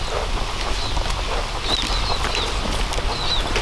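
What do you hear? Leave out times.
Steady low rumble of wind on the microphone outdoors, with scattered light clicks and rustles.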